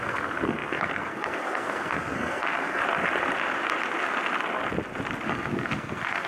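Mountain bike rolling fast over a loose gravel road: a steady crunching crackle of tyres on stones, full of small clicks and rattles, with wind buffeting the microphone.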